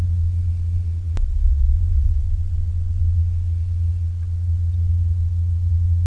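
A steady low hum, with a single sharp click about a second in.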